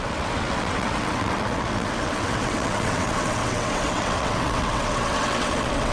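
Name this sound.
street traffic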